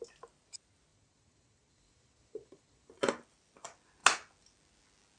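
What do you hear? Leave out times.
Plastic clicks and knocks of a Mitochiba CH 100 food chopper's lid and motor head being fitted onto its small bowl: a handful of separate knocks.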